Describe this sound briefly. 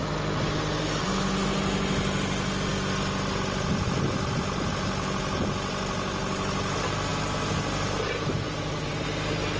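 John Deere 410C backhoe loader's 4.5-litre four-cylinder diesel engine running steadily, its note stepping up and down in pitch several times.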